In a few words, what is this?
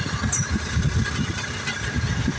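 car traffic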